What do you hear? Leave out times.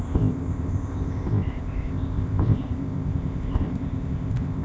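Car driving on an open road, heard from inside the cabin: a steady low rumble of road and engine noise, with a few faint high chirps over it.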